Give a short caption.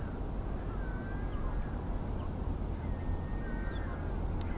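Birds calling outdoors: a scatter of short, bending calls with a few higher chirps, over a steady low rumble.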